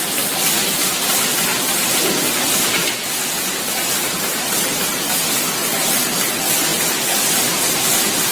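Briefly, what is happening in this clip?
High-speed carton folder gluer running: a steady, dense rushing noise of its belts and rollers with a fast, fine rattle as fried-chips box blanks are carried through.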